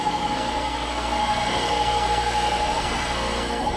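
York chiller's Bitzer scroll compressor running, a steady hum with a steady high tone over a low rumble. The uploader suspects that the compressor is dying.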